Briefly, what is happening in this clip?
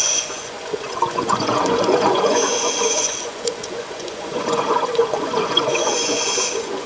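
Scuba diver breathing through a regulator.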